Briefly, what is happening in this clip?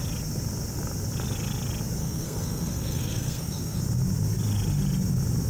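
Domestic tabby cat purring steadily while being stroked, a sign of contentment.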